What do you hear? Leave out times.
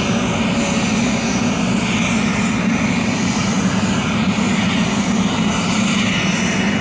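Cessna 525B Citation CJ3 business jet taxiing, its twin Williams FJ44 turbofans running at low taxi power: a steady engine drone with a faint whine above it.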